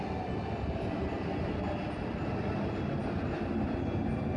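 Steady, loud roar of the Blue Angels' F/A-18 Hornet jet engines as the formation flies past.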